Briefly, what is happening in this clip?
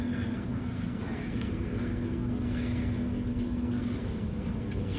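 A steady low hum over a low rumble, the sound of machinery or distant road traffic, with no sharp knocks or clicks.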